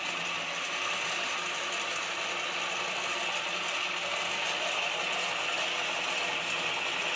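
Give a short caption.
HMK-1901 planetary ball mill running steadily.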